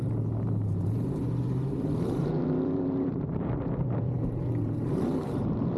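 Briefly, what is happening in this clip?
Dirt bike engine being ridden hard, revving up and dropping back over and over.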